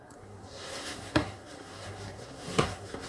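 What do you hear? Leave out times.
Wire balloon whisk stirring thick cake batter in a glass bowl: a wet, rubbing swish, with several sharp clicks and knocks against the bowl.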